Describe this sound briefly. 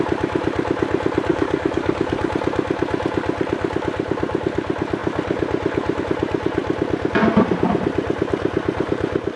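Small engine of a water pump running steadily with a fast, even chugging beat while it pumps water through the outlet pipe into the catfish pond.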